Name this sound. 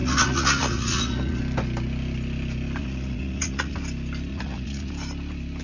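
bread baking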